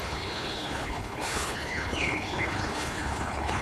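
Small birds chirping: short, scattered calls, several a second apart, over a steady background hiss.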